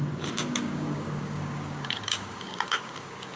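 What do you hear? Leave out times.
Plastic LEGO bricks being handled and snapped together, with sharp, irregular clicks, some in quick clusters.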